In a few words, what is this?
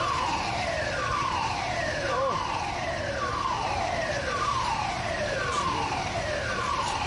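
siren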